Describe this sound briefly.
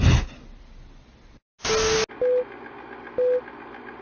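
Old-film countdown leader effect: a burst of static.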